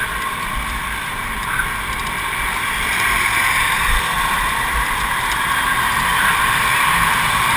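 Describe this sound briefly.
Steady wind and road noise on a bicycle-mounted camera during a folding-bike ride along a paved road.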